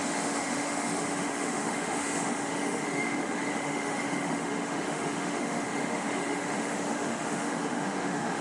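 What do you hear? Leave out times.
Tree-service heavy equipment, a crane truck and a wood chipper, running steadily with a strong hum and a high whine.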